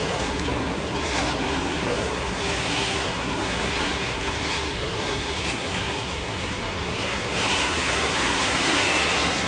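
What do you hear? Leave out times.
A long, heavy freight train of covered sliding-wall wagons rolling past close by, a steady loud rumble of wheels on the rails.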